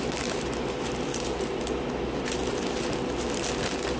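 Clear plastic bags of diamond painting beads crinkling and rustling as hands rummage through them, with a few soft clicks.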